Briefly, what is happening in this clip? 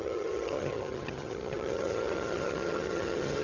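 Steam locomotive's three-note chime whistle blowing the grade-crossing signal, long, long, short, long, as the train approaches.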